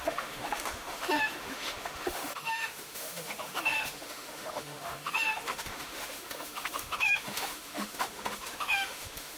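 Short pitched calls from farm animals, repeated roughly once a second, with scattered clicks and knocks.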